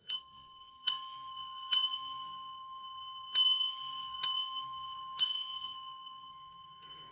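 A red tap bell is struck on its plunger six times, in two groups of three, and each strike leaves a clear ding that rings on and slowly fades. It is rung as the signal that circle time is starting.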